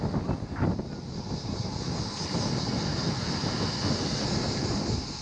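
Wind buffeting the microphone of a camera carried on a moving road bike: a rough, uneven rushing rumble, with a steady high hiss above it.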